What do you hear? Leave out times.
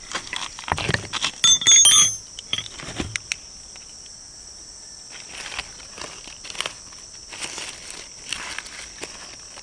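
Hands rustling through dry leaf litter and clicking small stones together on a forest floor.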